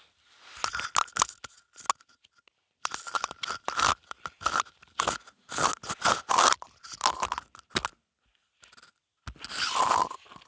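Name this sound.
henna cone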